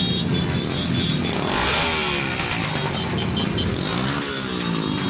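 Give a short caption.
A group of motorcycles running close together in a slow procession.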